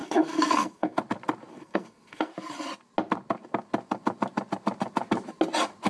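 Cleaver mincing garlic on a wooden cutting board: rapid, even knocks of the blade on the board, about six a second, broken by a few short pauses and brief scrapes.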